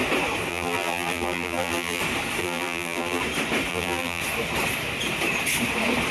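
Passenger train running along the track: a steady rumble and rattle of wheels on rails, with a few faint sharp clicks.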